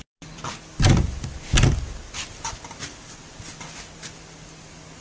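Two loud dull thumps about a second apart, then a few lighter clicks and taps: a handheld phone being handled and bumped against its microphone.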